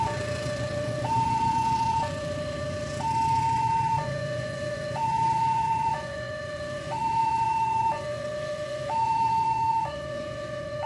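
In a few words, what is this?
crossing siren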